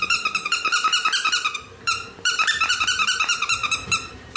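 A golden retriever puppy chewing a squeaky toy chicken, setting off rapid runs of short, same-pitched squeaks, several a second, with two brief pauses.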